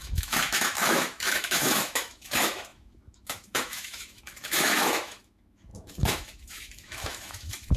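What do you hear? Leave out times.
Clear plastic stretch wrap being torn and pulled off a cardboard box by hand, crinkling and tearing in irregular bursts with short pauses between them.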